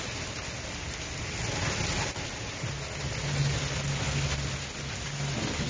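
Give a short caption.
Heavy rain pouring down on pavement and parked cars in a strong thunderstorm, a steady, dense wash of noise.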